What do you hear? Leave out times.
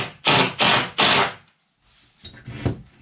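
Cordless drill driving a screw into a plywood wall sheet: one longer run.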